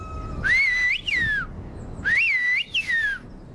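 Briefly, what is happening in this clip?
Whistled speech of Antia, the village's whistled form of Greek (sfyria).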